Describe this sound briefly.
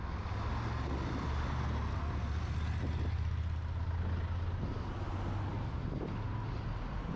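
Wind rushing over the microphone of a moving rider, over street traffic with car and truck engines.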